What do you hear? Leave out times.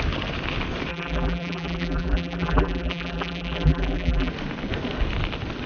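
Mountain bike rolling over a loose, stony trail: a steady gravelly crackle from the tyres with many small clicks and knocks, over a low rumble of wind on the action-camera microphone.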